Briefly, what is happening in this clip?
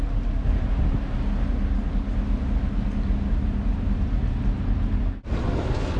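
Steady low drone of a passing tugboat's diesel engine under heavy wind rumble on the microphone.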